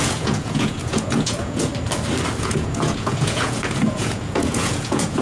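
A large batch of pink fluffy slime, made with shaving cream and dusted with baby powder, being kneaded and folded by hand, giving faint, irregular sticky clicks and pops, a few each second.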